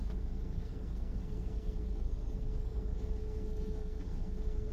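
Car engine and tyre rumble heard from inside the cabin as the car creeps slowly forward, a steady low rumble.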